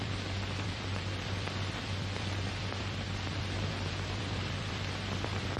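Steady hiss with a low mains-like hum from an old recording's soundtrack, with a couple of faint clicks, one about two and a half seconds in and one about five and a half seconds in.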